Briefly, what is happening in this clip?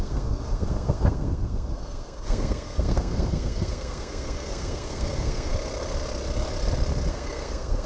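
Motorcycle engine running while riding along, a dense steady rumble.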